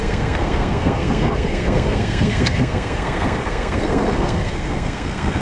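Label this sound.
mountain bike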